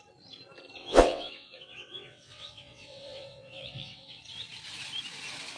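Birds chirping in the trees, many short high chirps scattered throughout; a single sharp knock about a second in is the loudest sound.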